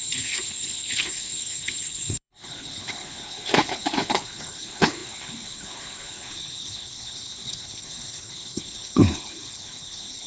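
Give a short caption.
Steady high-pitched drone of insects, with a few faint clicks and rustles from handling.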